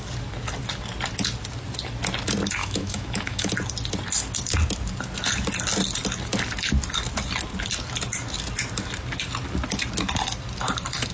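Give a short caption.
Close-miked chewing and biting of dry, chewy meat, with many small irregular clicks of the mouth working the tough pieces.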